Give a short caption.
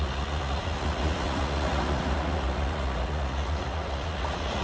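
Small waves breaking and washing up onto a beach of large rounded stones.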